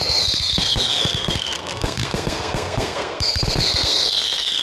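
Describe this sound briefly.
Consumer fireworks going off in a rapid string of bangs and crackles.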